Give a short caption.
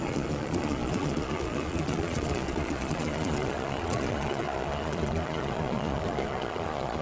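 00 gauge model trains running on the layout: a steady small-motor and wheel noise with frequent light clicks.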